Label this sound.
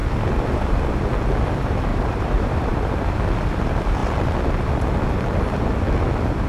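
car interior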